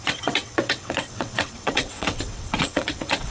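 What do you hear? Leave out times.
Folding camp cot being assembled.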